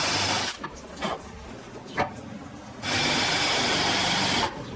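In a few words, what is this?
power drill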